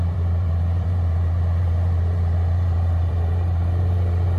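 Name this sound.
bulldozer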